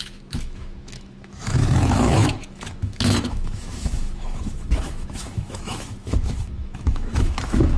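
Sealed cardboard case being opened by hand: a long, loud rip of tape or cardboard about one and a half seconds in and a shorter one soon after, then the flaps scraping and scuffing as they are folded back.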